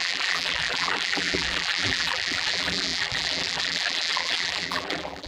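Steel trowel scraping and spreading wet cement mortar on a stone stair step: a steady rasping hiss with irregular strokes, fading out near the end.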